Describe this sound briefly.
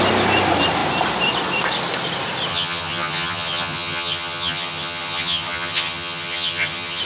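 Mallard ducks and ducklings calling.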